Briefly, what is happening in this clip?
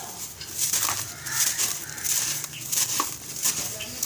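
Hands crushing and crumbling dry, gritty chunks of sandy cement-like material over loose powder: a dense run of crisp crunches and gritty crackles, loudest in a few sharper squeezes.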